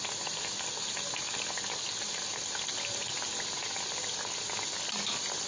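Thekua dough rounds deep-frying in hot oil in a steel pan: a steady bubbling sizzle with fine crackles. A brief louder sound comes about four and a half seconds in.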